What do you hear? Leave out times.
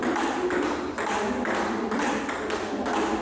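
Table-tennis rally.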